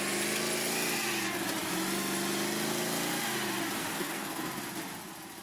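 A ZIL-131 truck's V8 petrol engine revving hard under load while the truck is stuck in mud. It rises in pitch twice, then eases off and dies down near the end.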